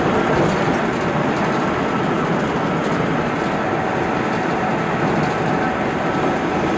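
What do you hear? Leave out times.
Steady road and tyre noise of a car driving at freeway speed, heard from inside the car's cabin.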